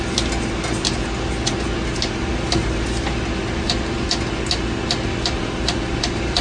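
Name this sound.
hand tools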